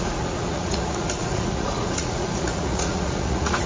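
Scattered light clicks of metal tongs on a tabletop barbecue grill, about once a second and bunched near the end, over a steady hum of ventilation and restaurant background.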